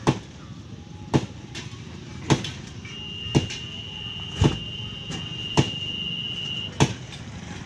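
Sharp metal knocks, roughly one a second, as a truck tyre's steel wheel rim is knocked out of the tyre; two blows land close together near the end. A thin, steady high tone runs for about four seconds through the middle.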